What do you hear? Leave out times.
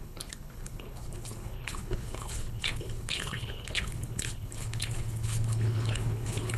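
Close-miked eating by hand: fingers squish and mix basmati rice with dry chicken curry on a steel plate, and mouthfuls are chewed with wet smacking and clicking mouth sounds.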